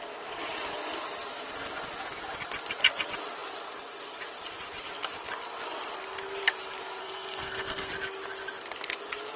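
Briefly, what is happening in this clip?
Rubbing and scratching of hands working materials in a plywood boat compartment, with a few sharp clicks and a faint steady hum underneath.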